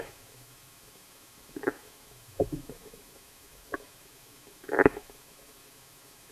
Utena, Lithuania, underwater sound
hydrophone in the swamp
19 August 2013